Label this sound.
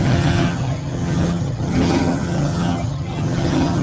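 ATV engine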